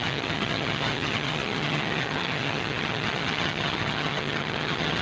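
Rain falling steadily on a wet paved street and its puddles, an even, unbroken hiss.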